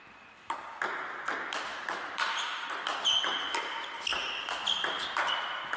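Table tennis rally: the ball clicking sharply off bats and table in a quick, even run of about three hits a second, starting under a second in.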